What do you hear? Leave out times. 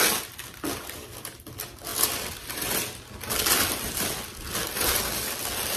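Tissue paper rustling and crinkling on and off as it is unfolded and pulled back from inside a shoe box.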